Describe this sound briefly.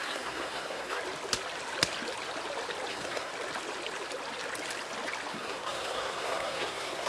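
A shallow stream trickling and gurgling, with scattered small splashes and clicks from hands working fish in the water.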